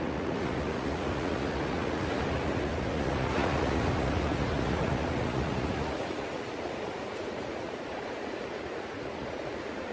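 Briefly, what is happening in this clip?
Ocean surf.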